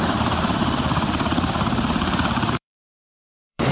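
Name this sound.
tiltrotor aircraft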